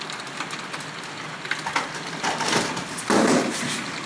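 HO scale model freight trains rolling, with a steady rumble and irregular clicking of the wheels on the track. A sudden loud thump comes a little after three seconds in.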